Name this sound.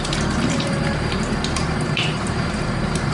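water tap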